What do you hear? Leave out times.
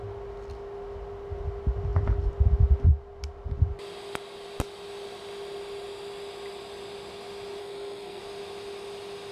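TIG welding arc burning steadily.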